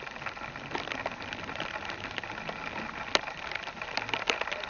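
Steady rain, with irregular sharp taps of drops striking close by; the loudest tap comes a little after three seconds in.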